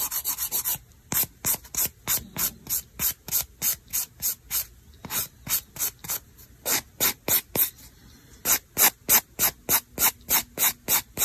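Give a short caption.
A hand-held 150-grit nail file rasps back and forth across hard building gel on a fingernail, filing the gel off.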